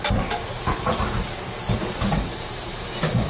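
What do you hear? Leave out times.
A metal spoon scraping and clanking against a frying pan in a quick run of sharp strokes as cooked greens are scraped out into a plastic container.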